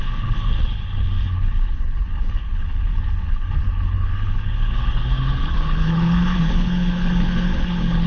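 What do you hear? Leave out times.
Rally car engine pulling hard through the gears, its revs climbing and dropping again and again with each shift and lift on a fast stage.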